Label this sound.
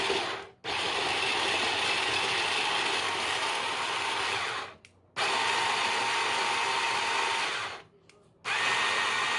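hand blender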